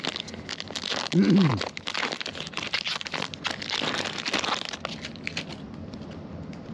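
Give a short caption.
A foil Donruss Optic basketball card pack being crinkled and torn open by hand.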